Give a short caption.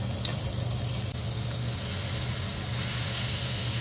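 Thick slabs of pork belly and pork shoulder sizzling on a round electric grill plate, with sharp clicks here and there from metal tongs and kitchen scissors as the meat is turned and cut.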